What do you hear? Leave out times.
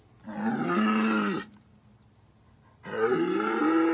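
Hereford bull bellowing again and again: about fifteen loud calls that rise and fall in pitch, the first few longer and further apart.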